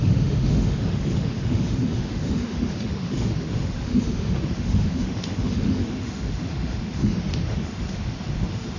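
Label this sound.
thunderstorm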